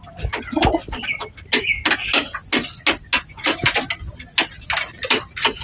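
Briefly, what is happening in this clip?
Domestic pigeons in a wooden loft.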